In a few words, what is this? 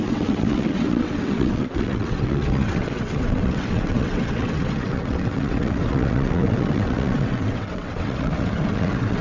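sled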